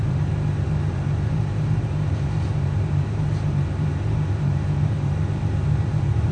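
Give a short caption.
A steady low background hum, with a few faint light taps of a palette knife dabbing paint on canvas.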